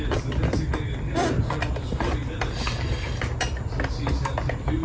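Small, irregular plastic clicks and taps from a Playmates Cricket doll's cassette door as it is worked against the hinge prongs of its tape compartment, over a low steady hum.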